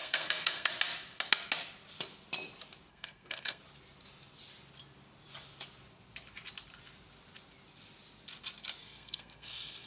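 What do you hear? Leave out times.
Scattered clicks, clinks and knocks of metal and plastic parts being handled while a small petrol water-pump engine's carburetor linkage and plastic air-filter housing are refitted by hand.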